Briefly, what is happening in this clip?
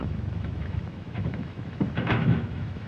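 A horse whinnies.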